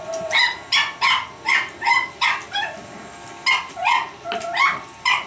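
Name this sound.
puppy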